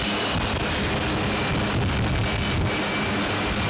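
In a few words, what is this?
jet engine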